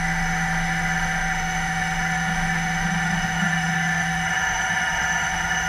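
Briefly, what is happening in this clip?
Okuma MULTUS U4000 multitasking machine milling with a small end mill: a steady, high-pitched whine made of several held tones over a low hum.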